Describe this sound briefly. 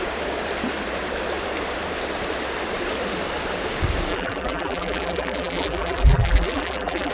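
Small forest stream running steadily over a shallow riffle, a constant rush of water.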